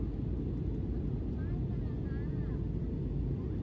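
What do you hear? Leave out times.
Steady, loud low rumble of engine and airflow noise inside an airliner cabin on approach.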